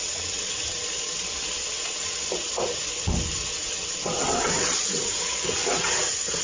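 Chicken masala sizzling in an aluminium degchi, with a sharp knock about three seconds in. In the second half a metal slotted spoon stirs it, scraping against the pot in repeated strokes.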